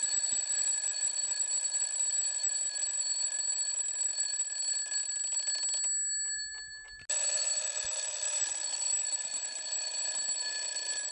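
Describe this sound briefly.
Twin-bell mechanical alarm clock ringing: the hammer rattles rapidly against the two metal bells, giving a loud, continuous, metallic ring.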